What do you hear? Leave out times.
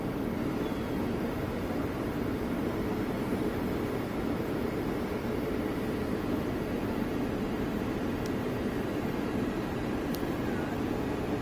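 A steady, even rushing noise on a large ship's upper deck.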